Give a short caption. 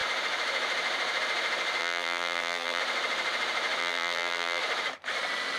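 High-speed motor of a lathe tool-post drill running with a steady high whine while its center drill is fed into the side of a hardened steel shaft.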